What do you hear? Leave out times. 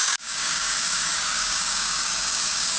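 CNC plasma cutter torch cutting steel plate: a loud, steady hiss of the plasma arc.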